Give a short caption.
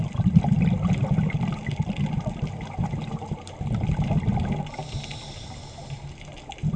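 Scuba diver breathing through a regulator underwater.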